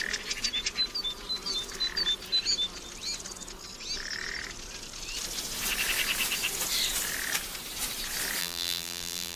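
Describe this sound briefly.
Wild birds calling in a forest.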